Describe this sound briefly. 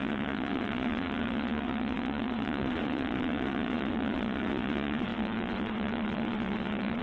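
Sport motorcycle engine running at a steady cruise under heavy wind rush.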